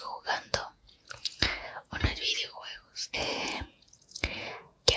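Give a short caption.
Close-miked whispering broken by wet mouth clicks and the chewing of gummy candy.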